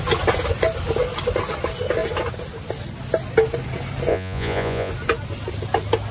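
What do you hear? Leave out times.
A metal ladle scraping and clacking against a wok in quick, irregular strokes as vegetables and noodles are stir-fried, over a steady sizzle.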